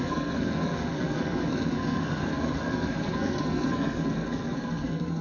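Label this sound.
drill press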